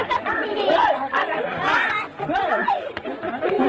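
Speech only: loud voices of a man and a woman arguing.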